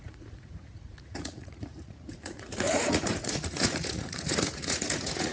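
Plastic snack bag being handled and crumpled. Faint scattered crinkles at first, then about two and a half seconds in it turns loud and continuous.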